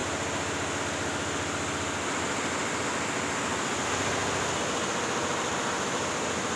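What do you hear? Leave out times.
Computerized embroidery machine running: a continuous mechanical clatter and hum.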